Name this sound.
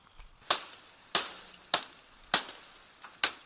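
bamboo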